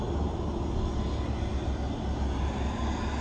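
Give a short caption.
Turbine aircraft engines running on an airport apron: a steady thin high whine over a continuous low rumble.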